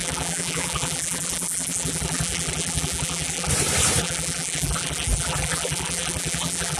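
An engine idling nearby with a steady, fast, low chugging. Two dull thumps about two-thirds of the way through.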